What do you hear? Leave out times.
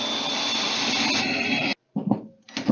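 Cordless drill running steadily with a thin high whine as it bores a pilot hole through sheet steel.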